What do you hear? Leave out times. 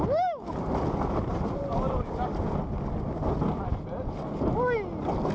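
Wind rushing over the microphone and the roller coaster train running along its steel track at speed, a loud continuous rumble.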